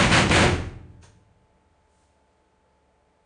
knocking on metalic door
knocking tree times on a metalic door, close up, several takes.
Note that a small electric rumble should be removed
France, 2018
recorded with Schoeps AB ORTF
recorded on Nagra Ares BB
knocking, metalic, door, knock, knocks